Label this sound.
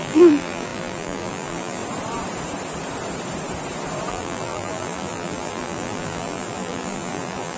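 river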